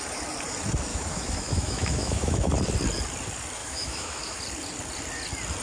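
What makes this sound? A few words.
insects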